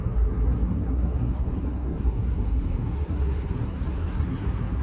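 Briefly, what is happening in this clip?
Wide-body jet airliner landing and rolling out on the runway: a steady low jet rumble heard from a distance.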